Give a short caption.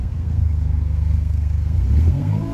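Supercharged three-cylinder Daewoo Matiz engine heard from inside the cabin while driving. Its revs rise and fall back several times.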